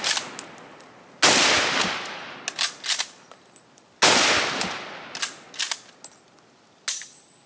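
Three shots from a Chinese Type 53 Mosin-Nagant carbine (7.62×54mmR): one right at the start, one about one and a half seconds in and one nearly four and a half seconds in, each ringing out and echoing away. Between shots there are metallic clacks of the bolt being worked, a bolt the owner says still hangs up slightly on the downward stroke, which he puts down to the extractor.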